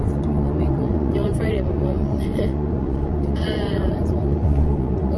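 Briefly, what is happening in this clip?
Steady low rumble of a moving car heard from inside the cabin, the road and engine noise of the drive, with brief snatches of voices now and then.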